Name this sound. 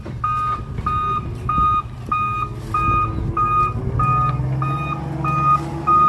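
dump truck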